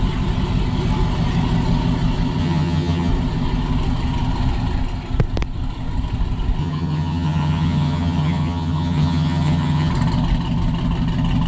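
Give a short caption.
A car engine running steadily at idle, loud and close.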